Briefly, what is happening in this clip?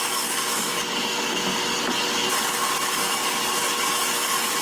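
Sandblasting in an abrasive blast cabinet: a steady high hiss of blast media blown from the gun nozzle onto small rusty metal toy truck parts.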